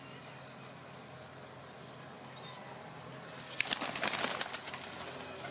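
A flock of pigeons feeding on grain, with a loud flurry of wing flapping about three seconds in that lasts about a second.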